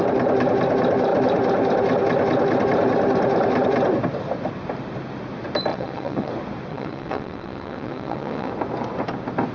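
Singer Quantum Stylist 9960 computerized sewing machine stitching at speed with a twin needle: a rapid, steady clatter of the needle bar. It stops about three and a half seconds in, and a few light clicks follow.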